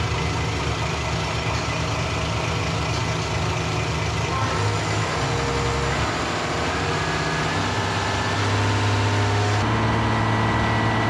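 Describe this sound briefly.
Diesel injection pump test bench running: its electric drive motor and belt turn the six-cylinder inline injection pump of a Mercedes OM352A engine, which pumps fuel through the test injectors while their output is measured. A steady mechanical drone, whose pitch changes suddenly a couple of times.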